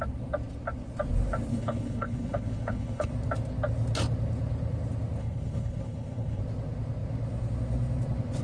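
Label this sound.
turn signal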